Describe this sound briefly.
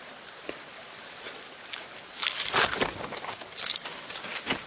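Forest ambience with insects droning steadily at a high pitch.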